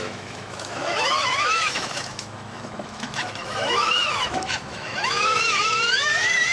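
Electric drive motors and gearboxes of a modified 4x4 Power Wheels Jeep whining, the pitch rising and falling as it pushes over rough ground, with scattered knocks from the wheels and body over bumps.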